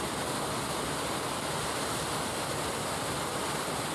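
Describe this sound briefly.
Ocean surf breaking and washing up the beach in a steady, continuous rush, with a faint low hum underneath.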